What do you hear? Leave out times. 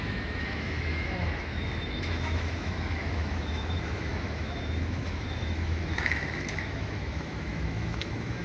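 City street traffic noise: a steady hum of car engines and tyres, with a low rumble throughout.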